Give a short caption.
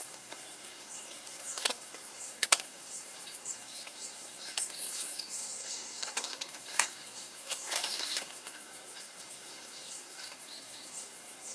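Outdoor background of birds chirping and insects trilling.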